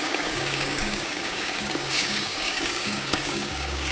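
Diced duck and andouille sausage sizzling steadily in hot oil in a pot on high heat as they brown.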